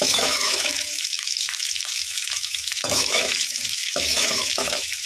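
Sliced onion and green capsicum sizzling in hot oil in a kadhai, stir-fried with a perforated steel ladle that scrapes and knocks against the pan in irregular strokes over a steady sizzle.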